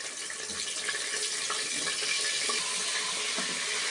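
Ginger-garlic paste frying in hot oil in a pressure cooker: a steady sizzling hiss that builds a little over the first second, then holds.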